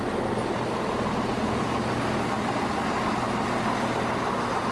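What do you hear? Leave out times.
Diesel passenger train engines running, a steady drone with several engine tones.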